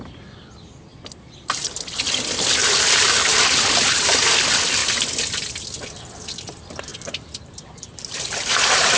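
Hot water poured from a container over the engine bay, splashing onto the coolant reservoir and hoses to rinse off spilled coolant and dye. One long pour starts about one and a half seconds in and tails off, then a second pour comes near the end.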